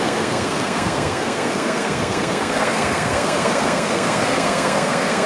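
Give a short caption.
A swollen stream in flood rushing across a road: a steady, even rushing of water that starts abruptly a moment in.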